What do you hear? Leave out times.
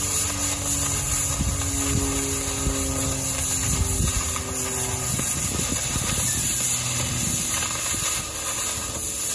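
Oxy-acetylene torch with a scarfing tip blowing a steady hiss as it cuts away welds on the steel grapple plate, throwing sparks.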